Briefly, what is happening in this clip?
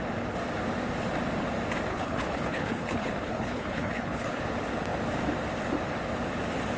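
Steady running noise heard inside a Mercedes-Benz O-500RSDD double-decker coach cruising on the highway: tyre and road noise mixed with the engine's hum. A few short clicks or rattles cut through.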